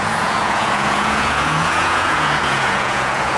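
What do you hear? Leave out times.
City street traffic: a steady hiss of road traffic.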